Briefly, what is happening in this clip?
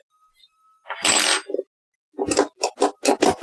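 Metal hand tools (pliers) being handled.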